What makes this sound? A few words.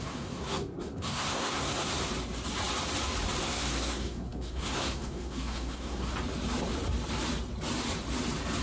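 packaging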